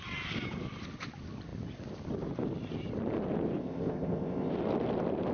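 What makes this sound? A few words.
cockatoo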